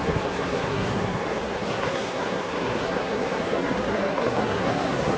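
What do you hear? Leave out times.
Ocean surf, with waves breaking continuously into a steady rushing wash of water and no single crash standing out.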